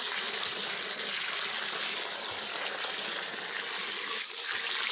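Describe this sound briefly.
Water from a hose jetting steadily into a metal pot, filling and frothing a potassium permanganate and bleaching powder disinfectant solution.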